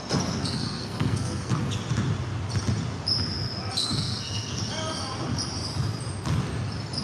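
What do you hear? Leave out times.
Basketball bouncing and dribbling on a hardwood gym floor during a pickup game, with many short high-pitched sneaker squeaks and players' voices, echoing in a large gym.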